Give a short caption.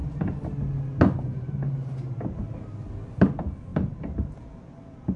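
Seibu 4000 series resistance-control electric train heard from inside the car as it slows for a station stop: wheels clacking irregularly over rail joints under the running noise.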